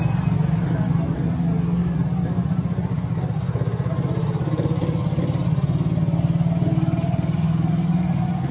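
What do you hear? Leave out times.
Street traffic in a busy market lane.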